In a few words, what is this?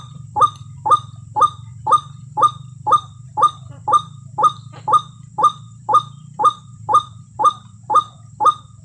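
waterhen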